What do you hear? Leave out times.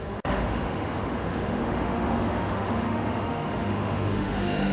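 A motor-vehicle engine running steadily, with road traffic noise.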